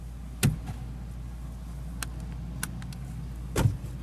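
A kick against the passenger-side junction box panel makes a sharp thump about half a second in, followed by a few light clicks and another knock near the end, over a steady low hum. The jolt brings the instrument lighting power back, a sign of the failing TNS relay built into the junction box.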